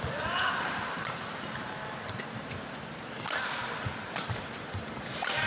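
Badminton racket strings striking a feather shuttlecock during a rally: several sharp cracks, a second or two apart, over a faint hall murmur.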